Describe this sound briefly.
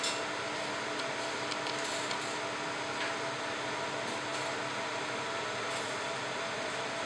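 MOPA fiber laser marking machine running a steady, even hum while it engraves lettering into a metal plate, with a few faint clicks.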